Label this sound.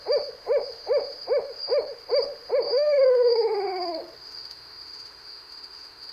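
animal call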